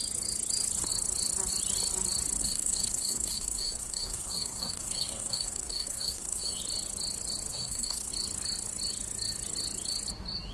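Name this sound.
cricket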